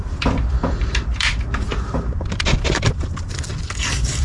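Blue painter's tape being pulled and torn at the window frame, with a few sharp clicks of handling around three seconds in.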